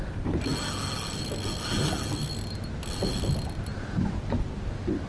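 Spinning reel's drag buzzing as a hooked mulloway pulls line off: a run of about two seconds starting about half a second in, then a shorter one after a brief break.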